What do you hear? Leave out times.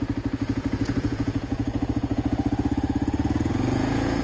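Sport quad's engine running at low revs.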